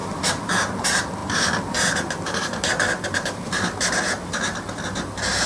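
Marker pen drawing a zigzag line on paper, heard faintly as a quick series of short scratchy strokes, about three a second.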